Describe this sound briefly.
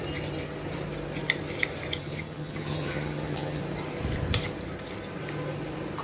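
Steel spoon stirring a thin milk-and-cornflour slurry in a glass bowl, with light, irregular clinks of the spoon against the glass over a steady low hum.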